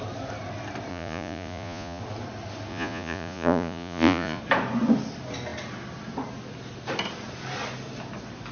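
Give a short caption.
Butter with red pepper flakes heating and beginning to sizzle and foam in a small stainless steel saucepan on a gas burner.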